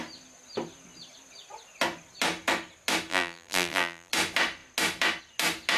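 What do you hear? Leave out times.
Hammer driving nails into the boards of a wooden cupboard frame.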